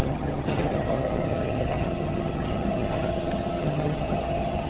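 Keihan 9000 series electric train running between stations, heard from inside the car: a low, continuous rumble of wheels on rail with a steady motor whine that slowly rises in pitch.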